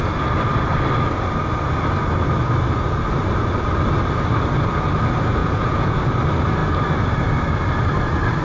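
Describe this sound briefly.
Yamaha Ray scooter's small single-cylinder engine running steadily while riding at a cruise, a low rumble with a steady higher whine over it.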